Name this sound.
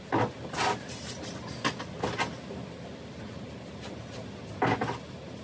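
metal parts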